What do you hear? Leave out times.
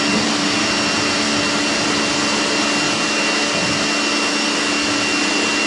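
Kärcher electric pressure washer running steadily, its motor and pump giving a constant whine under the hiss of the water jet spraying onto a motorcycle during the rinse.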